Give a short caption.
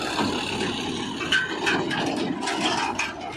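Powertrac 434 DS Plus tractor's diesel engine running under load as it pulls a loaded trailer over a rough dirt track, with scattered knocks and rattles from the trailer.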